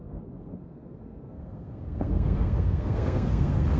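Wind and heavy sea: a steady low rush of noise that swells louder about two seconds in.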